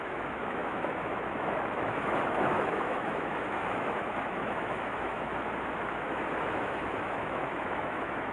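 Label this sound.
ocean waves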